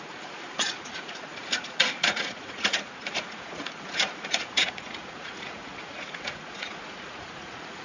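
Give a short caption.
Clanks and knocks of a portable propane barbecue being handled and set up, over the steady rush of the river.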